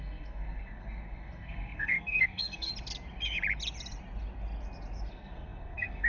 05:00 Brno, Lužánky - early spring morning, park ambience
(remote microphone: AOM5024HDR | RasPi2 /w IQAudio Codec+)